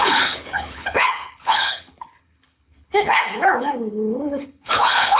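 Shiba Inu barking in short loud bursts, with a drawn-out wavering call in the middle and another burst of barks near the end.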